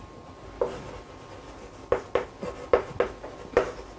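Chalk writing on a chalkboard: faint, short strokes and taps, one about a second in, then a quick run of them in the second half.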